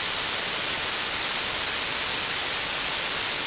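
Loud, steady hiss of static that covers everything, even as the speaker goes on gesturing: an audio signal fault rather than a sound in the kitchen.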